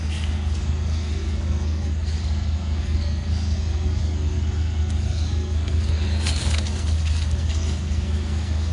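Steady low engine or motor hum at an even level, with a brief crackle about two-thirds of the way through.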